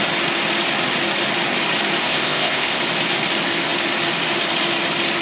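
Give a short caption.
Steady rush of moving water with a constant low hum underneath, from the pool and spa's circulating water and pump. It runs evenly, with no splashes or knocks.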